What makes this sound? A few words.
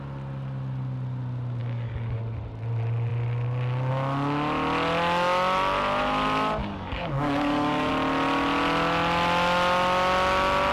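car engine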